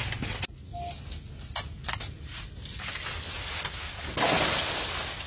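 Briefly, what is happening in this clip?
Irregular rustling and knocking of a green banana bunch being cut and handled among dry, fallen banana leaves, in uneven bursts with several louder ones.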